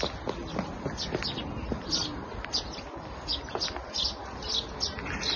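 A small bird chirping over and over, short high chirps coming about two or three a second, faint against a low background rumble.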